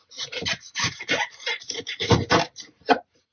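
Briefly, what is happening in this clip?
A kitchen knife cutting through a yellow bell pepper on a plastic cutting board, making a series of short, irregular crisp cuts and scrapes.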